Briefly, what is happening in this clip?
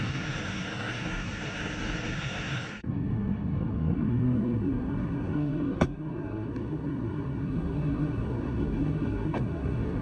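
A car's engine at full throttle on a highway, heard from inside a car's cabin, pulling hard through the gears: its pitch climbs steadily and drops back at each upshift, over and over.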